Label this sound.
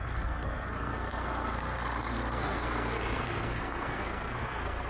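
tractor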